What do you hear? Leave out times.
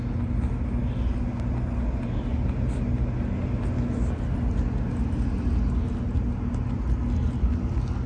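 A steady low mechanical hum runs throughout.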